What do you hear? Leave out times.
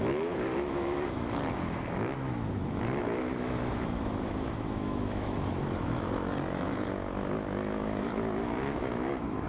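Several motocross bikes racing, their engines revving up and down over and over as they accelerate and shift, with pitches rising and falling and overlapping one another.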